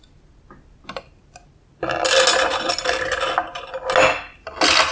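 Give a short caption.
Hardware being fitted during reassembly of an antique meat slicer: washers and bolts clinking against its painted metal frame and a wrench tightening a nut on its wooden base, heard as scattered clicks, taps and scraping.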